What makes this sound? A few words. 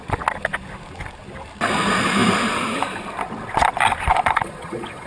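water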